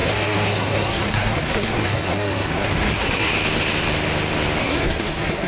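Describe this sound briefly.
Propeller aircraft engine droning steadily in flight after take-off, over a constant hiss of rushing air.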